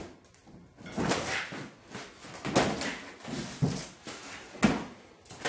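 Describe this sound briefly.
Handling noise: knocks, clatter and rustling as a bicycle wheel and packaging are moved about and set down.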